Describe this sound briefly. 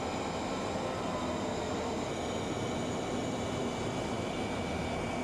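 Jet aircraft noise in flight: a steady rushing with high whining tones that drift slightly in pitch.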